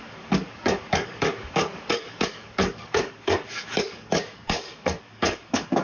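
A rapid series of sharp hand-tool strokes, about three a second and some eighteen in all, as a part of a small four-stroke petrol engine is worked on.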